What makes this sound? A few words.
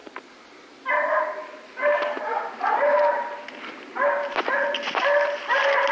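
animal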